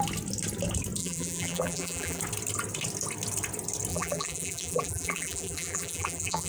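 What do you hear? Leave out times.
Water pouring onto the paddles of a small craft-stick model water wheel and splashing into a plastic tub: a steady spray hiss with many small drip-like plinks scattered through it.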